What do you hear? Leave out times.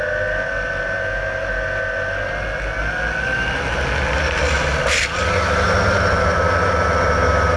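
Blade 350 QX quadcopter's electric motors and propellers whining, heard from the camera mounted on the craft.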